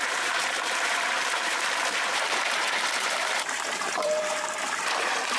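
Water gushing steadily from a pipe outlet and splashing onto wet ground and into a steel bowl while cut turkey pieces are rinsed by hand under it. A short ring sounds about three and a half seconds in.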